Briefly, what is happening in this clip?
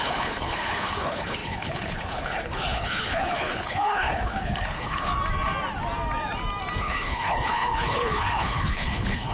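Several distant voices calling out and talking over one another, none of them clear, with a steady low rumble underneath.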